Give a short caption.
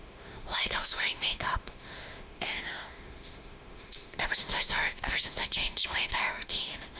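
A woman whispering close to the microphone, talking on and off throughout in short hissy phrases.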